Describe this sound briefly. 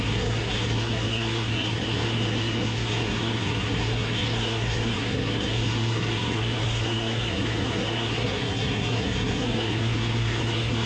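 Hot oil sizzling and bubbling steadily around potato and onion pakoras deep-frying in a steel kadai, with a steady low hum underneath.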